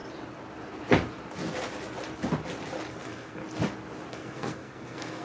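Hands rummaging in a cardboard box of parts: a sharp knock about half a second in, then scattered clicks, taps and rustling as items are moved about.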